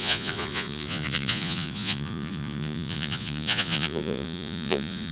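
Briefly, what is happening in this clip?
A steady high insect trill of night crickets runs through, breaking off a few times.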